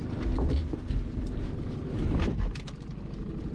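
Boat engine running steadily at low revs, with a few knocks and rattles as an empty rope-bound crab pot is handled against the boat's side.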